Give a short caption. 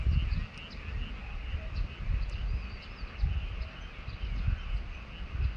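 Evening countryside chorus.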